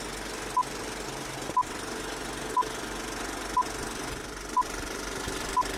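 Six short, identical beeps, one each second, over a steady mechanical rattle: an old-film countdown leader with its projector-style noise.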